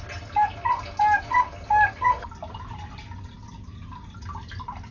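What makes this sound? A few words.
running water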